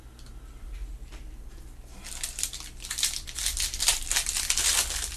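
Crinkling and tearing of a 2021 Panini Chronicles Baseball trading-card pack wrapper being ripped open by hand. A few scattered crinkles come first, then a dense run of crackling about two seconds in that lasts around three seconds.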